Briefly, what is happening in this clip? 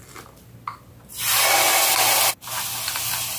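Thick date paste scraped with a spoon from a ceramic bowl into hot melted butter in a pan: a few light spoon clicks.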